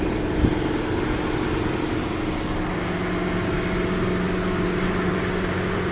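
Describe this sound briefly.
Car heard from inside the cabin while driving: a steady low engine hum with tyre and road noise.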